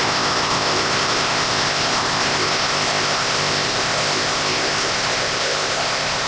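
Steady hiss with a low hum underneath, unchanging throughout, with no distinct knocks or clicks.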